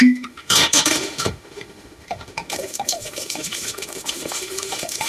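A couple of sharp clattering knocks about a second in, then liquor pouring from a glass bottle into a deep fryer's metal pot, splashing and dribbling steadily.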